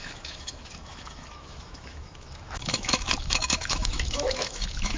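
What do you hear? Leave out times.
Water running from a garden hose onto a whole fish being rinsed over a plastic crate.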